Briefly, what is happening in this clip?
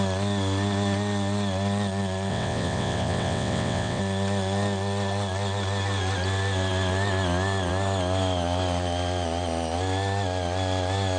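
Ching Yee mini rotary tiller's small petrol engine running hard while its rotary tines dig and weed through unworked, weed-covered ground. The engine note is steady.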